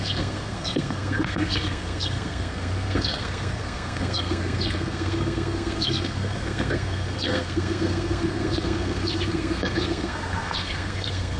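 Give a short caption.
Birds chirping.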